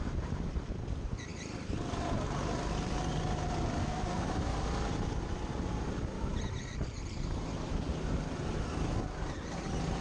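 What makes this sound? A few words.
go-kart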